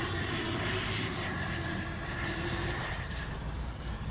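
Small quadcopter drone, a DJI Mavic Mini, hovering nearby: a steady propeller whine whose pitch wavers slightly, over low wind rumble.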